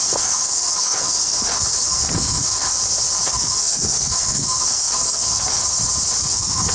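A loud, steady chorus of cicadas buzzing, with the soft thuds of footsteps on a trail about twice a second underneath.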